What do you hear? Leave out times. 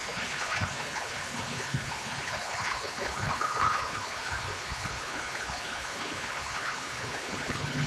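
HO scale model trains running on the layout's track: a steady rumble of wheels rolling over the rails with motor hum, ticking at the rail joints, and a few faint, brief high tones.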